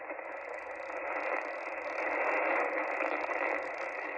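Receiver static from a Xiegu G90 HF transceiver's speaker on lower sideband, as the dial is turned up across the empty 160-metre band. It is a steady hiss with a louder crackle about two and a half seconds in.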